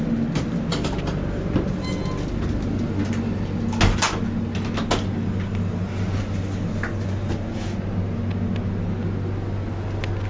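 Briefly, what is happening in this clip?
Steady low hum and rumble inside a running LHB air-conditioned train coach, the drone of its air-conditioning and exhaust ventilation mixed with the coach's running noise. Scattered clicks and rattles come through it.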